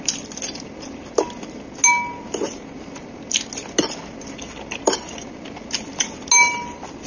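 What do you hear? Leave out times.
Metal fork clinking and scraping against a ceramic noodle bowl, with close mouth sounds of eating.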